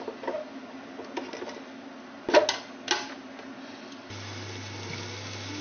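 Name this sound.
food preparation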